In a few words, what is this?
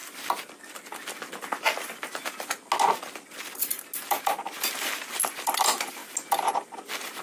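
bottle jack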